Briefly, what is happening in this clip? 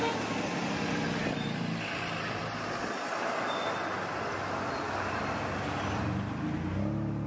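Road traffic: the steady hum and rush of motor vehicles passing on a street.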